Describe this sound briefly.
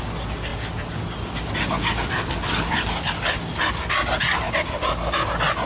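Dogs playing rough on grass: panting and scuffling.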